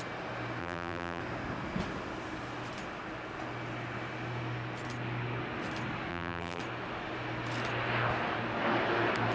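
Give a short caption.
Aircraft engines running at an airport.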